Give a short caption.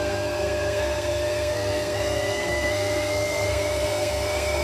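Hisense front-loading washing machine on its spin cycle.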